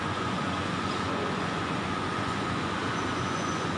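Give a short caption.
Steady machinery noise with a constant high whine running through it.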